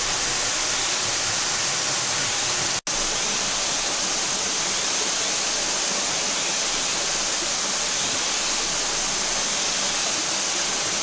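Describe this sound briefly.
Flowing water rushing steadily, like a nearby stream, with no crackle or pops; it drops out briefly a few times.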